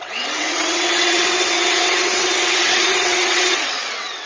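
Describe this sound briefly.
Electric hand mixer beating cream cheese filling.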